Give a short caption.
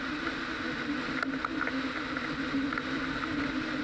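Motorboat engine running steadily while towing a banana boat, a drone that wavers slightly in pitch, with water rushing and splashing against the inflatable hull and small ticks of spray.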